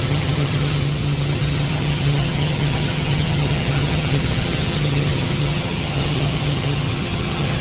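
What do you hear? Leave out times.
Helicopter engine and main rotor running steadily in cruise, heard from inside the cabin as a loud, even drone with a strong low hum.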